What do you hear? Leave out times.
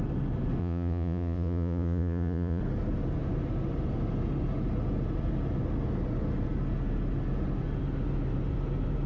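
Helicopter in flight heard from inside the cockpit: the engine and rotor make a loud, steady drone with a faint high whine over it.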